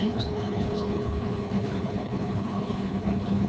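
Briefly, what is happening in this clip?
Tram running along street track, heard from the driver's cab: a steady hum from its electric drive over the rumble of the wheels on the rails.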